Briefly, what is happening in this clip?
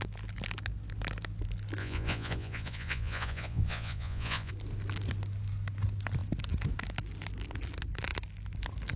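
Small pieces of broken glass in clear plastic, crackling and clicking irregularly as they are flexed and rubbed between fingers close to the microphones.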